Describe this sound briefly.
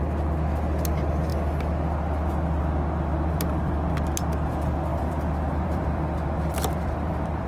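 Steady low drone inside a Boeing 737-800's passenger cabin: engine and airflow noise, with a few faint clicks.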